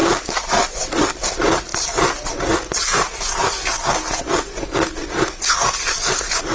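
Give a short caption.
Biting and chewing crunchy sugar-coated sweet pastry: a dense run of crisp crunches.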